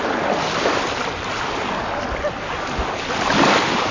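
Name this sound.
waves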